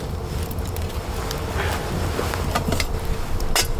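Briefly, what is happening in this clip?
Wood campfire crackling with scattered sharp pops, while a small metal kettle clinks as it is hung on a wooden stick tripod over the fire. A steady insect buzz sits under it.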